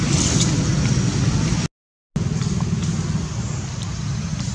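Steady low rumble, cutting out to complete silence for about half a second around two seconds in.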